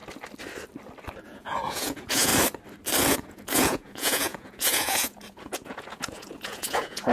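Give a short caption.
Close-up slurping of instant ramen noodles: a run of short, sharp slurps and sucking breaths with pauses between.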